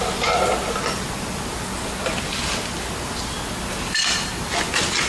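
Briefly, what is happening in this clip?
Light metal clinks and knocks as the rebuilt lift cylinder of a Bobcat T300 skid loader is worked into line at its boom mount.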